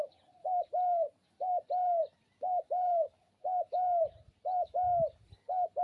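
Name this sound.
dove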